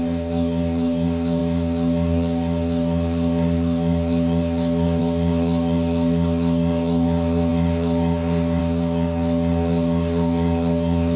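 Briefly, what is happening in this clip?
Steady low droning tone with a stack of overtones, holding one pitch throughout: the drive tone of a cymatics setup, vibrating the surface into a ring pattern.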